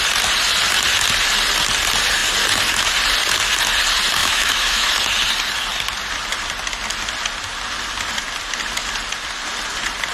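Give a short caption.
HO-scale model trains, an E5 Shinkansen set and a container freight train, rolling along plastic viaduct track.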